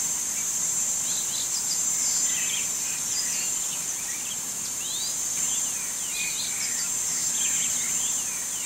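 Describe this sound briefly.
Outdoor dawn chorus: a steady high-pitched insect drone, with clusters of short bird chirps and whistles coming and going.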